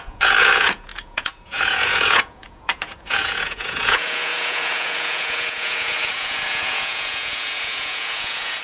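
A utility knife drawn across a ceramic tile in several separate scratchy strokes, scoring it. About four seconds in, an angle grinder comes in and runs steadily with a constant whine as it cuts through the scored tile.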